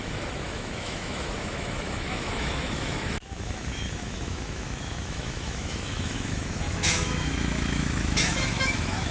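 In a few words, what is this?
traffic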